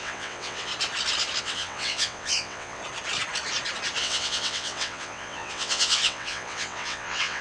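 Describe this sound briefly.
A flock of small green parakeets calling.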